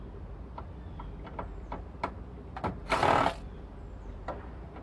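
A cordless drill-driver runs in one short burst of about half a second, roughly three seconds in, backing a Phillips screw out of a metal switch chassis. Light clicks and taps of metal parts come before and after it.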